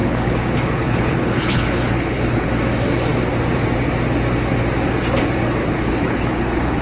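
Steady rush and low hum of a commercial kitchen, with lit gas burners and a fan running, and a few faint ticks over it.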